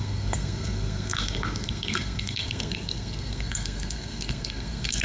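Hot water poured in a thin stream into a small glass bowl of white powder: faint scattered splashes and ticks, with a brief louder clatter about four and a half seconds in, followed by a faint steady ring.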